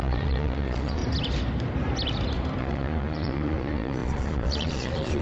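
Outdoor ambience with a low steady background and a few faint, short bird chirps scattered through it.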